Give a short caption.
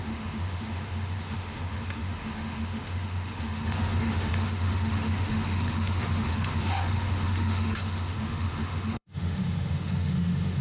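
A steady electric motor hum, broken by two brief dropouts, with a few faint clicks.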